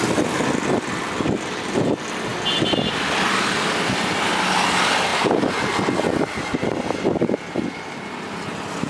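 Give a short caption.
Road traffic passing steadily, with several vehicle horns tooting at intervals.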